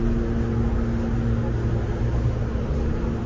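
City street ambience: a steady low traffic rumble with a droning machine hum that weakens in the middle and returns near the end.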